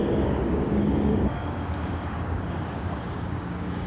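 Steady low outdoor rumble with a faint engine-like hum. It drops and changes character abruptly about one and a half seconds in.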